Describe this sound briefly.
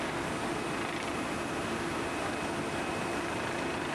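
Aerial ladder truck's engine running in a steady loud drone while its aerial ladder is raised.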